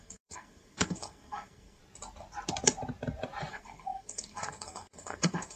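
Computer keyboard keystrokes and mouse clicks: light, irregular taps in small clusters, thickest around the middle.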